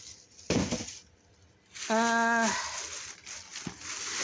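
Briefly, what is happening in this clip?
Thin plastic grocery bags rustling and crinkling as items are handled.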